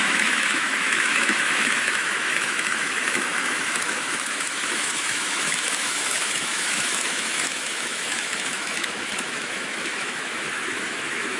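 N gauge model commuter trains (205 and 201 series) running on the layout: a steady rattling whir of wheels on the track and the motors, easing slightly as the trains pass, then cutting off suddenly near the end.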